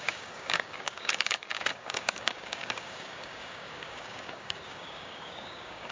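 Crinkling and crackling of a food wrapper being handled, a dense run of sharp crackles in the first two and a half seconds, then a few scattered clicks over a steady background hiss.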